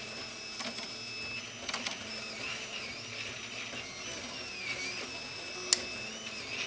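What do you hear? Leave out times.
RepRap 3D printer's stepper motors whining as the print head moves back and forth laying down plastic, the pitch rising and falling with each move, with a few sharp clicks.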